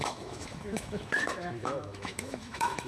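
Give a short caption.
Pickleball rally: paddles hitting the hollow plastic ball with sharp pops, about six at irregular intervals.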